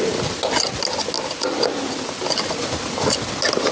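Irregular light clicks and taps of small accordion-mechanism parts being handled and set down on a wooden workbench, about a dozen scattered through the stretch.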